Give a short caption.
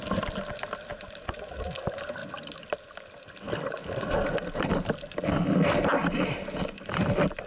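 Water heard through the housing of a speargun-mounted underwater camera.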